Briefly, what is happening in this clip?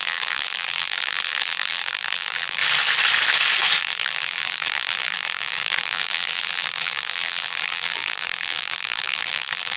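Bacon strips frying in a Lodge cast iron skillet: a steady sizzle with a constant scatter of small crackling pops.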